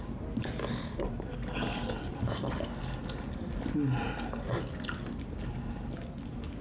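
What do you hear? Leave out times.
Close mouth sounds of two people eating white rice and stew: soft chewing and smacking.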